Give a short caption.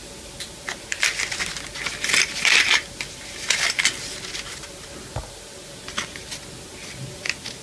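Plastic blister packaging crinkling and tearing as it is opened by hand, in irregular crackling bursts.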